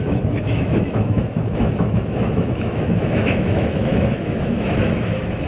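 Big Thunder Mountain mine-train roller coaster running along its track, heard from a seat on the train: a steady low rumble with rattling wheel clatter.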